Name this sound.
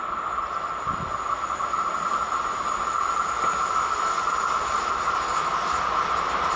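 freight train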